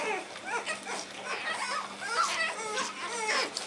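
Pug puppies whining, a run of short high-pitched whimpers that rise and fall.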